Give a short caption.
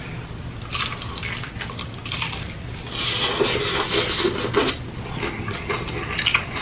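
Crunching bites into crispy fried chicken and chewing.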